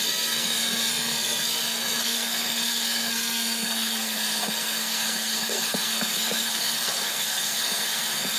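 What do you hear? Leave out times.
Portable carpet extractor running steadily, its motor humming under a constant hiss of suction as the hose tool is drawn across car floor carpet. The hum shifts slightly in pitch a few times.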